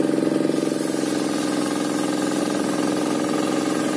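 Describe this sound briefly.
Engine-driven circular sawmill (serkel) ripping a waru log: a steady engine drone under the hiss of the blade cutting.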